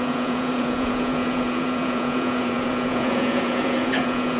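Manual milling machine spindle running at a steady hum as a small drill bit is fed into a metal plate, drilling the pilot hole for one end of a slot. A short sharp click about four seconds in.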